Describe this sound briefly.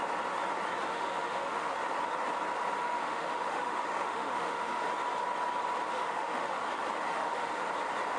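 Running noise of a renewed Keisei 3500-series electric train under way between stations: a steady rush of wheel and rail noise with a steady high whine held throughout.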